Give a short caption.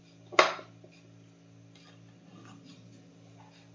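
Serving utensils knocking and scraping against the clay cooking pot.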